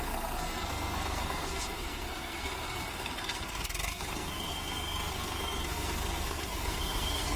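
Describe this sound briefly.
Swaraj 744 FE tractor's three-cylinder diesel engine running steadily as the tractor drives over rough ground, rising and falling a little in loudness.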